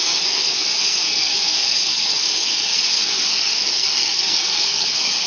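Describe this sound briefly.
Band sawmill ripping a log lengthwise: a loud, steady high-pitched cutting hiss over the running saw motor.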